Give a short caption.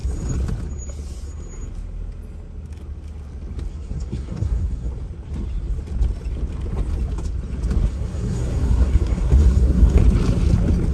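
Off-road vehicle engine running as it crawls a rocky trail, with a steady low rumble that dips.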